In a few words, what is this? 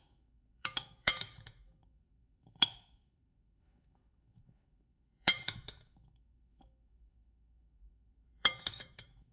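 spoon on bowl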